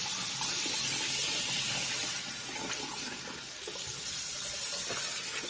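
Water running from a tap into a sink, with light splashing as wet hands rinse a cream face mask off the face.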